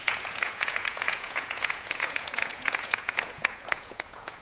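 A small group of people clapping, a rapid patter of individual claps that dies down near the end.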